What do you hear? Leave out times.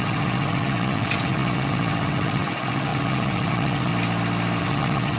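Tractor backhoe's engine idling steadily, with a few light metallic clinks from the chain rigging being handled.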